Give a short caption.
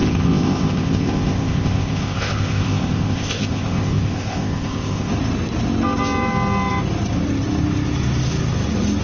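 Steady low rumble of an idling vehicle engine and street traffic.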